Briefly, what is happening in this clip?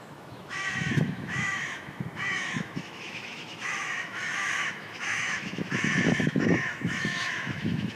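A flock of crows calling.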